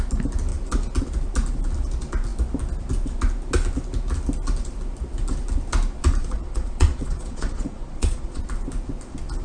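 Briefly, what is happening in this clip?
Typing on a computer keyboard: quick, irregular runs of key clicks with short pauses between bursts.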